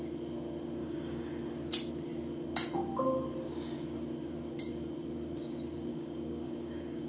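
Light handling of a glass bottle and a vinyl window cling: three faint sharp clicks of fingers and cling against the glass over a steady low room hum.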